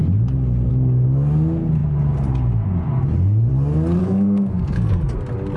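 Nissan 350Z's 3.5-litre V6 engine heard from inside the cabin while the car is driven hard in a skid. The revs climb, fall away, climb higher again about halfway through, then drop near the end.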